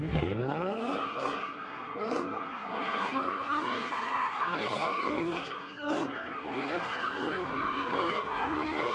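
Car engine revving hard, its pitch climbing again and again, over a steady squeal of spinning tyres.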